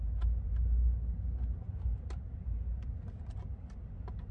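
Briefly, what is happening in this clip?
Scattered clicks and light plastic rattles of a toy RC monster truck being handled, over a steady low rumble.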